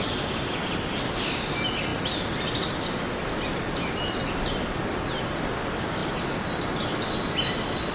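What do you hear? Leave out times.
Many short bird calls and chirps, overlapping and scattered throughout, over a steady background hiss.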